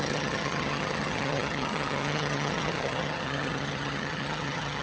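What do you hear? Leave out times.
John Deere 6130R tractor running steadily, driving the straw bedding machine hitched behind it: a constant engine drone under an even rushing hiss.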